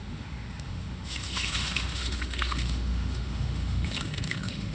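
Water trickling into a small clay pot of rice and vegetables, from about a second in to about three seconds, then a few brief splashes about four seconds in, over a low rumble.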